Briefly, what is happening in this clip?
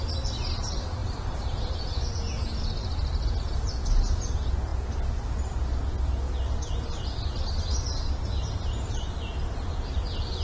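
Small birds chirping and twittering in quick series, over a low steady rumble.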